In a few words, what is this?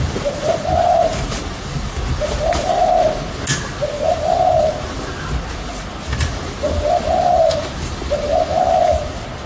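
dove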